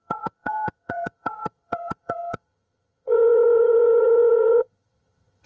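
A phone call being placed: about seven quick touch-tone keypad beeps as a number is dialed, then one long ringing tone on the line. A short click near the end as the call is picked up.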